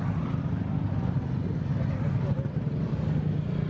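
Vehicle engines running with a steady low drone, as a motorcycle passes close by at the start.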